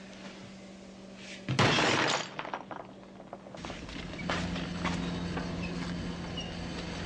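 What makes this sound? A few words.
shattering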